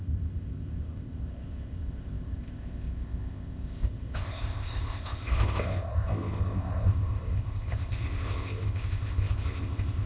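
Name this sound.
car engine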